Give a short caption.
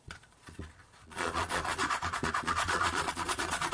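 Abrasive paper rubbing on a metal part during hand sanding.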